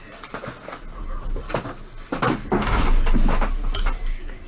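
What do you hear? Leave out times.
Boxes of trading cards being handled and opened: irregular rustling, scraping and tearing of cardboard and plastic wrapping, with a few sharp clicks.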